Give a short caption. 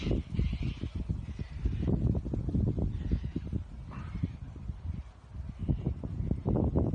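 Wind buffeting a phone microphone outdoors, a rumble that rises and falls in gusts.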